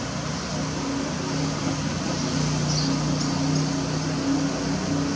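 A steady low mechanical hum, like an engine or motor running, swelling slightly in the middle. A few faint high chirps come about two and a half seconds in.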